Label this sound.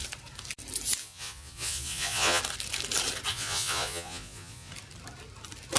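metal foil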